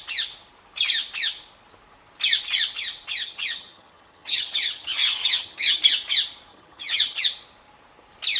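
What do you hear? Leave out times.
Rose-ringed parakeets giving harsh, rapid screeching alarm calls while mobbing a monitor lizard at their nest hole.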